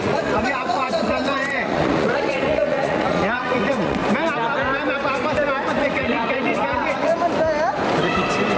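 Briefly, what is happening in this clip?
Several people's voices talking and calling out over one another without pause, too jumbled for any words to come through.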